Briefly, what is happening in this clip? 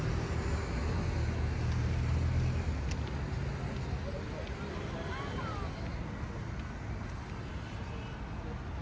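Steady rumble of road traffic, with people talking nearby.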